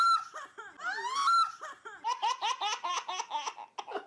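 A high, rising squeal heard twice, identical each time as if looped, then from about two seconds in a baby laughing hard in rapid, high-pitched bursts.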